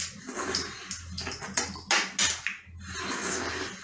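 Small cooked sea snails being sucked out of their shells by mouth: sharp sucking slurps and clicks of the shells, with a longer drawn suck about three seconds in.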